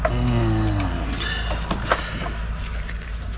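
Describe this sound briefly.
Scattered metallic clinks and taps of a hand tool against the metal fittings of a soft-wash booster pump as a threaded fitting is loosened, over a steady low hum.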